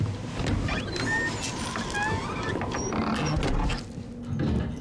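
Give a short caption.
Bags being lifted and moved about: dull thumps.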